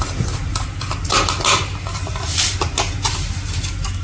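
A few light clicks and rustles of small plastic parts and cable being handled, two sharper clicks close together a little over a second in, over a low steady hum.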